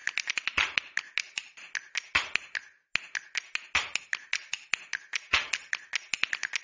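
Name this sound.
snapping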